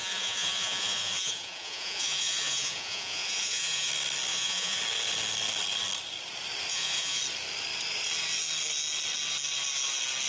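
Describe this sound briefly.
Handheld angle grinder grinding on a rusty steel roller chain, a loud high whine with a steady tone.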